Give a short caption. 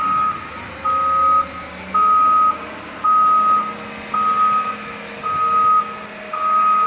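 Caterpillar backhoe loader's diesel engine running as it works the snow, with a couple of knocks.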